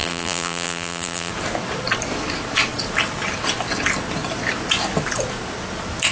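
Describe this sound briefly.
Close-miked chewing of fried chicken meat, with irregular sharp wet mouth clicks and smacks.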